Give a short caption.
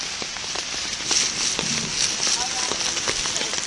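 Heavy tropical rain falling, a steady hiss of downpour scattered with sharp drop ticks.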